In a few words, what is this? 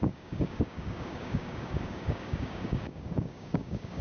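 wind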